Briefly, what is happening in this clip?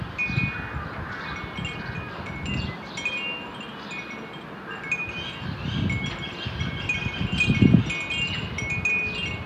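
Wind chimes tinkling continuously in short, high, irregular tones, with a few soft low thumps.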